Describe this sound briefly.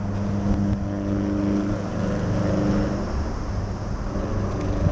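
A steady low engine drone with a gently shifting pitch, over the irregular rumble of wind on the microphone.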